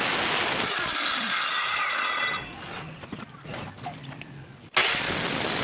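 Stanley corded circular saw cutting wood, then released about a second in and winding down with a falling whine. Light knocks of cut wood pieces being handled follow. About five seconds in the saw is switched on again with a sudden start.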